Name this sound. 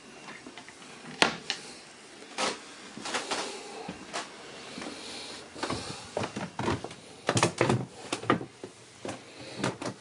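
cupboard door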